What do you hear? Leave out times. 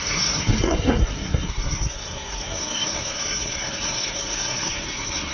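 Large electric-converted RC helicopter hovering low, its electric motor and spinning rotors giving a steady whine.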